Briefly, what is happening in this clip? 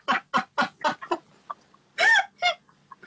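A woman laughing hard.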